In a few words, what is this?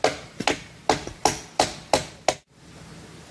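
axe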